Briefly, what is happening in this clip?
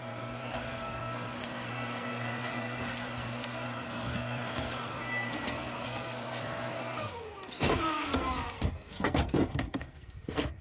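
Split firewood being handled and stacked, pieces knocking and clacking against each other.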